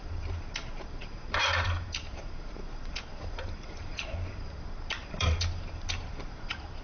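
Metal spoon clicking and scraping against a griddle pan and a ceramic bowl as cooked bulgogi is scooped up: scattered light ticks with a few short scrapes.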